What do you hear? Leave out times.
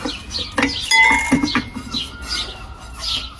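Scattered metallic clicks and clinks of a ring spanner, nuts and bolts against the rusty steel gongs of a vintage electric fire bell being unbolted, with birds chirping.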